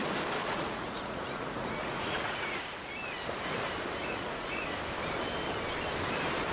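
Soft ocean waves washing onto a shore, swelling once near the start and again near the end, with a few faint high chirps in between.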